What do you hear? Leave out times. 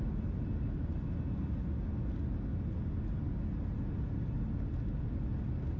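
Steady low rumble of cabin noise inside a Boeing 757-300 taxiing, its engines running at low power, with faint steady tones above the rumble.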